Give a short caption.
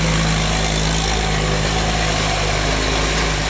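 Diesel engine of a Hino truck heavily loaded with logs, running under load as the truck approaches.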